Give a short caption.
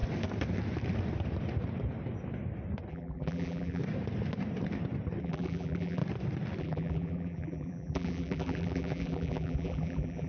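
Aerial fireworks bursting one after another in a dense, continuous barrage of bangs over a steady low rumble.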